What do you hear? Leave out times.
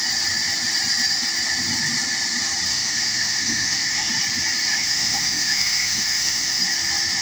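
Large vertical band saw running steadily with a high hiss and whine as its blade cuts through wooden planks.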